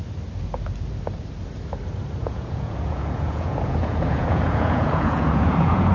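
Night street ambience: faint footsteps at a walking pace, about two a second, over high faint insect chirping. From about two and a half seconds in, a rush of noise swells up, loudest near the end.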